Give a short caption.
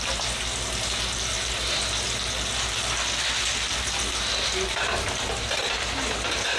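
Chicken sizzling steadily in hot oil in a cast-iron skillet.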